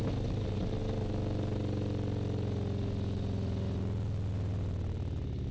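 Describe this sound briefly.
Subaru Legacy's 2.2-litre flat-four exhaust note through unequal-length headers and a near-straight-pipe exhaust, heard in the cabin with the window open.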